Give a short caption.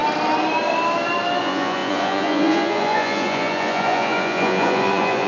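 JR Kyushu 305 series electric train heard from inside motor car MoHa 305-106: the traction motors' whine climbs slowly in pitch as the train accelerates, over steady running noise.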